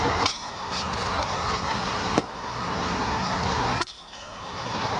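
Golf club striking balls off a driving-range mat: three sharp hits, about a second and a half to two seconds apart. Under them is a steady hum of road traffic.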